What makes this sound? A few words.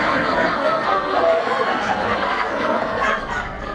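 laughter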